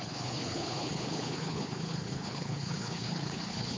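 Steady high-pitched insect chorus in tropical forest, over a low, uneven rumble.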